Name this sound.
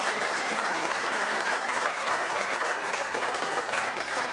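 audience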